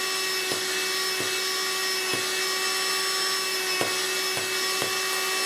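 Vacuum cleaner running steadily with a constant motor whine, pulling air through the holes of a perforated MDF vacuum bed to hold paper strips down. Soft ticks come every second or so as a finger presses on the paper.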